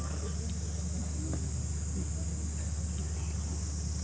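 Steady outdoor background: a constant high-pitched hiss over a low hum, with faint distant voices.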